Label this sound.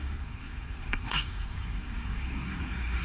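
golf club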